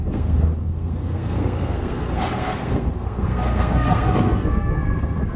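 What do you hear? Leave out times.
Fire truck pulling away under emergency response.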